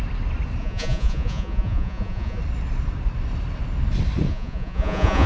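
Low rumble of a long freight train's cars rolling past, with a few brief squeaks and clicks about half a second in. About four and a half seconds in, a louder sound with several steady tones rises over it.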